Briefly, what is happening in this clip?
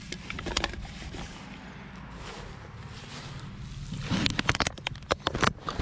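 A plastic water bottle and aluminium cans crinkling and clicking as they are gathered by hand.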